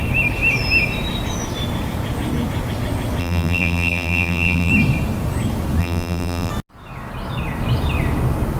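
Birdsong over a steady low outdoor background: a short wavering phrase of four or five notes, repeated roughly every three and a half seconds, with scattered higher chirps. The sound cuts out briefly about three quarters of the way in, then comes back.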